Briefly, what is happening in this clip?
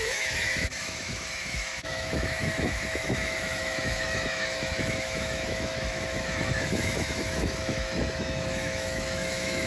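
Pressure washer running with a foam cannon on its gun, spraying a steady stream of soap foam onto a truck's body, over a steady whine from the machine that drops out briefly now and then.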